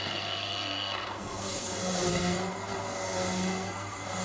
Berlin, Hobrecht- / Bürknerstr. - Bürknereck
barkeeper prepares orange juice. early evening, no guests except the recordist.
Berlin, Germany, 29 September